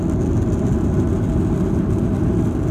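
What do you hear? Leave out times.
Airliner cabin noise during the climb after takeoff: the jet engines running and air rushing past the fuselage, heard inside the cabin as a steady low rumble with a few faint steady tones over it.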